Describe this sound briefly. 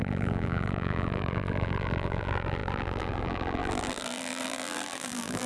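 Rally cars on a special stage.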